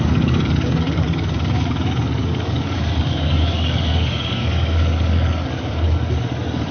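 Motorcycle engine running steadily at low speed, heard close up from the rider's seat.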